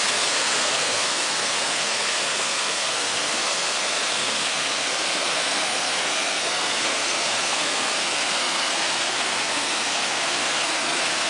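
Waterfall pouring over rock into its pool: a steady, unbroken rush of water, bright and hissy.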